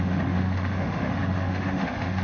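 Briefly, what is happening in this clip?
Rice combine harvester engine running steadily with a constant low hum.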